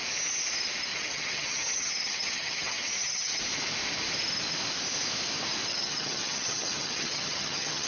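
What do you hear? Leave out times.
Rainforest night insects: a steady high-pitched trill over a constant hiss.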